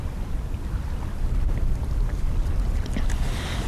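Wind buffeting the microphone in a low, uneven rumble, over choppy water lapping at a kayak, with a few faint ticks.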